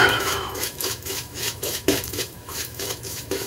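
Razor scraping stubble through shaving-soap lather on the cheek: a series of short, faint, irregular strokes.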